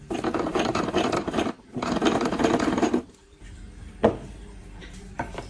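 Two rough scraping bursts against wood, each a little over a second long, with a short gap between them, followed by a single sharp knock about four seconds in and a couple of lighter clicks near the end.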